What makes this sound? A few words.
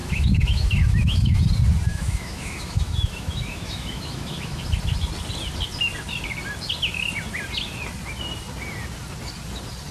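birds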